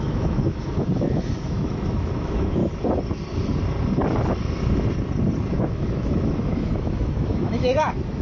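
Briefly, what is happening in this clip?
Loud, steady wind rumble on the microphone of a moving bicycle riding along a road, with passing traffic mixed in.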